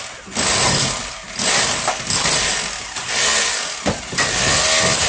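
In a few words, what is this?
power tool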